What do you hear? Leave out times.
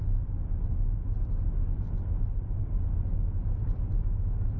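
Steady road noise inside a car's cabin while driving at speed on a highway: an even, heavy low rumble that never lets up.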